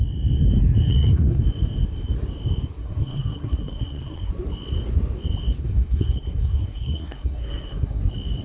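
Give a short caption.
Crickets chirping.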